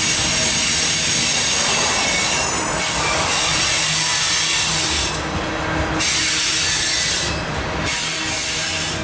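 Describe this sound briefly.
Loaded coal hopper cars rolling past, wheels running steadily on the rails. A high-pitched wheel squeal comes and goes several times.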